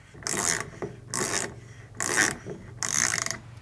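Hand socket ratchet clicking in four short strokes, a little under a second apart, as it loosens the centre bolt holding a washing machine's direct-drive motor rotor.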